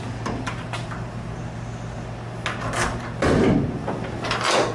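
Trunk lid of a 1964 Pontiac GTO being unlatched and raised: a few light clicks, then a loud clunk about three and a half seconds in and a second clunk about a second later.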